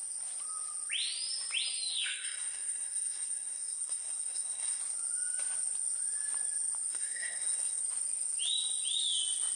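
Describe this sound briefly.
Tropical rainforest ambience.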